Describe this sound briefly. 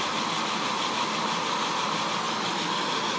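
Accucraft Ruby #5 live steam locomotive running in place, a steady hiss of steam and its butane gas burner.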